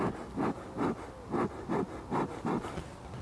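Bee smoker bellows being squeezed in quick, regular puffs, about two and a half a second, each a short rush of air blowing smoke into the hive entrance to calm the colony before an inspection.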